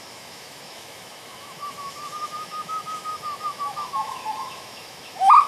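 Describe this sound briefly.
Uru (spot-winged wood-quail) calls.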